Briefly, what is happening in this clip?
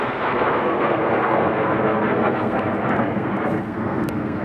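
Jet engines of two aircraft flying over in formation.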